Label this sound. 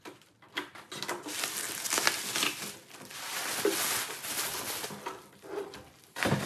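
bubble wrap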